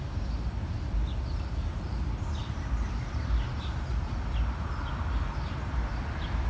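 Small birds chirping, many short high chirps scattered throughout, over a steady low rumble.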